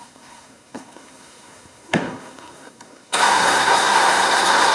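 A wooden knock about two seconds in, then a cordless drill/driver runs steadily for almost two seconds, driving a screw through a painted trim rail into the stile. It stops abruptly.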